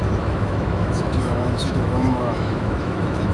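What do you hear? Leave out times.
Steady road and engine rumble heard inside a moving car's cabin.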